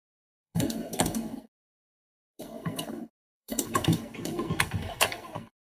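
Computer keyboard and mouse clicks in four short bursts, with a low hum under each, dropping to dead silence between bursts as a noise gate on the microphone closes.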